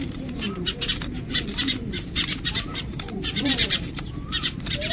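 Irregular crisp snips and crunches of a small knife cutting through fresh coriander stems and leaves, with birds cooing in the background.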